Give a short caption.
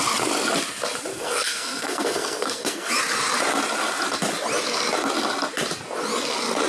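Spring motors of pull-back toy trains whirring as the cars run along a plastic track, with plastic clicks and knocks throughout.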